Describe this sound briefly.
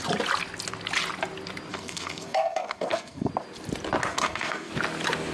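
Wet sponge scrubbing a plastic tray, with water sloshing and the short scrapes and knocks of the tray being handled.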